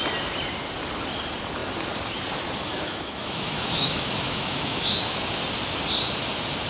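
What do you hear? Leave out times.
Outdoor natural ambience.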